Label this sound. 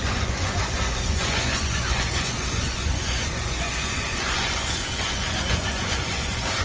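traffic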